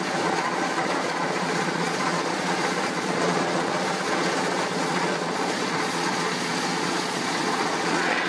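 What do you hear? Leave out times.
Wood micro shredder running under load and chewing tree branches into fine chips. A steady machine hum sits under dense, unbroken rattling and crackling.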